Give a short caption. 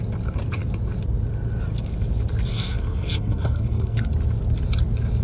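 Close-miked eating: chewing and biting with wet mouth clicks, a few sharper clicks standing out, over a steady low hum.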